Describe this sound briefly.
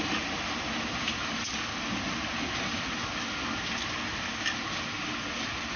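Two coupled diesel-electric locomotives running light, their engines giving a steady, loud rumble as they move past and away. Scattered sharp clicks sound throughout.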